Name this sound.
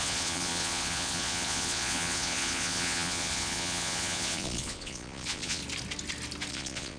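faucet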